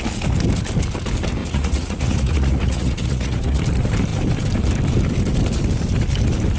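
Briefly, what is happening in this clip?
Steady wind rush on the microphone with the rumble of a mountain bike being ridden over a trail.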